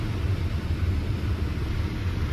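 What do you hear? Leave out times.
Diesel farm machinery, a grain cart tractor or combine, running steadily: a constant low engine hum under an even mechanical rushing noise.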